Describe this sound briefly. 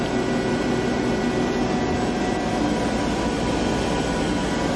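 Hurco TMX8 CNC lathe powered up and running.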